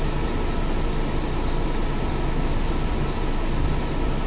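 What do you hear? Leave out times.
Scania K320UA articulated bus running along the O-Bahn guided busway: a steady drone of engine and road noise.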